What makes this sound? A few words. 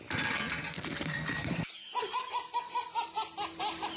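baby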